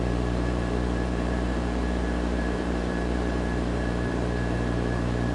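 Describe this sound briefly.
Steady droning hum made of many stacked tones, unchanging throughout.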